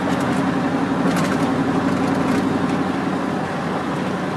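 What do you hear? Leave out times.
Chevrolet Silverado's 4.8-litre V8 droning steadily at highway cruise, heard from inside the cab along with road noise.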